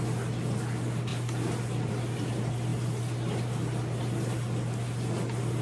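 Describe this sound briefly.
A steady, unchanging low hum, like a motor or electrical hum from an appliance.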